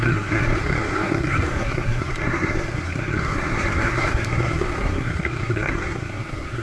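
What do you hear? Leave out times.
Suzuki dirt bike engine running while riding a rough dirt trail, heard from a camera on the bike.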